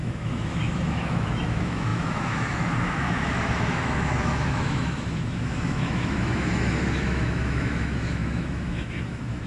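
Vehicles passing on a road, their noise swelling and fading twice: once from about one and a half to four and a half seconds in, and again around six and a half to seven and a half seconds in.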